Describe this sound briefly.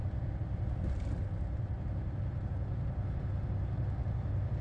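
Volvo VNL780 semi truck's diesel engine and road noise, heard from inside the cab while cruising at steady speed: a steady low rumble with a few faint ticks.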